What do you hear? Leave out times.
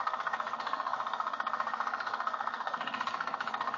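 Two-wheel walking tractor's engine running steadily with a hard, knocking chug as it pulls a plough through a potato row to lift the potatoes.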